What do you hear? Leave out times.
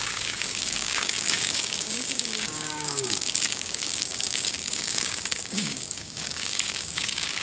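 Water spraying steadily from a garden hose onto dry soil and a brush pile, a continuous hiss. Cattle low several times, some calls long and arching, others short and falling in pitch.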